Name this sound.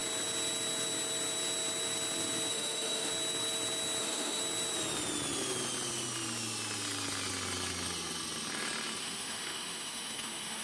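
angle grinder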